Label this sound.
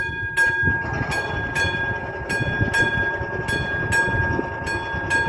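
level crossing bell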